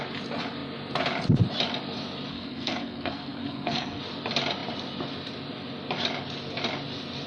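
Wooden spatula scraping and stirring onions and ground spices in a kadhai, a stroke every half second to a second as the masala is roasted, with one dull knock about a second in.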